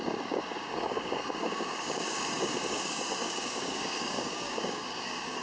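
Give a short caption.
John Deere tractor engine running steadily as it pulls a vacuum tanker spraying liquid through a splash plate.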